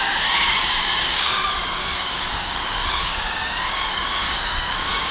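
High-pitched whine of a micro FPV quadcopter's iFlight 1103 8000kv brushless motors and props in flight, several pitches wavering up and down together with throttle. It is flying on a nearly spent battery as it is brought in to land.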